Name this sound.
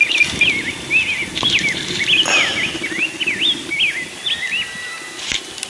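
bird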